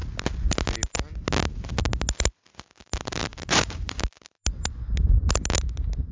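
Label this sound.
wind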